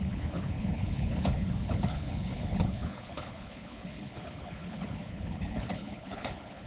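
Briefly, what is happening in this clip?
Steam-hauled train running past with a steady hiss of steam and wheels clicking over the rail joints.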